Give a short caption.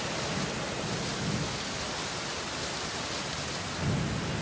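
Heavy rainstorm: a steady rush of downpour with repeated low rumbles of thunder.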